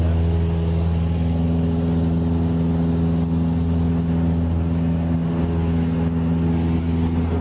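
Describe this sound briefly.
Single-engine light aircraft's piston engine and propeller at full takeoff power, heard from inside the cabin: a loud, steady drone through the takeoff roll and climb-out.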